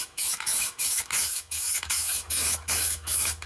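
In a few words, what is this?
spray can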